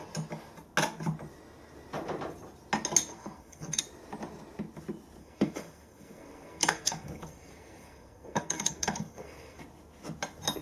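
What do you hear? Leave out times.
Small metal engine parts clinking and clicking against each other and the cast-iron frame as they are fitted by hand, in irregular clusters of light knocks.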